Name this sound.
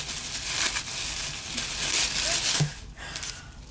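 tissue paper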